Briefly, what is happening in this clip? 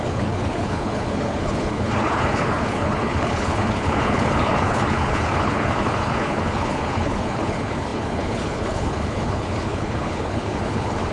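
Hino AK front-engined diesel bus driving on the road, a steady mix of engine and road noise with a faint whine that shifts in pitch a few times.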